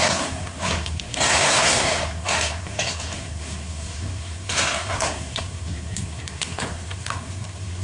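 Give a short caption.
Plastic LEGO pieces being handled and snapped together.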